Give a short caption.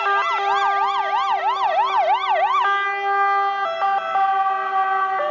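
Sirens of several ambulances in a slow convoy, sounding at once.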